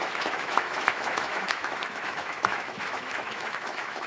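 Audience applauding: a dense run of many hand claps, easing slightly toward the end.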